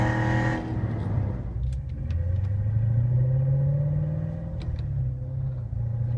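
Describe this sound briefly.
2014 C7 Corvette's 6.2-litre LT1 V8, heard from inside the cabin, accelerating through the gears of its manual gearbox. The pitch climbs and drops at each upshift.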